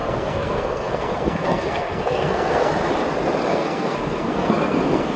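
Sea surf washing over shoreline rocks: a steady rush of water that swells a little midway, with wind on the microphone.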